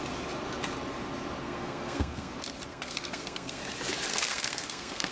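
White paper bakery bag being handled and opened, its paper crinkling and rustling, with a low thump about one and a half seconds in.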